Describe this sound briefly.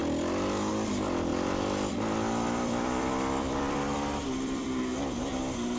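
Suzuki LT-Z400 quad's single-cylinder four-stroke engine pulling hard.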